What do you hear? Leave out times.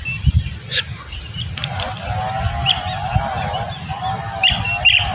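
Wild birds calling: short high chirps.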